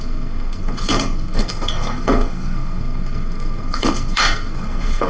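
A cardboard trading-card hobby box being handled and opened by hand: light rustling with about five sharp taps and clicks of cardboard as the inner box is slid out of its sleeve.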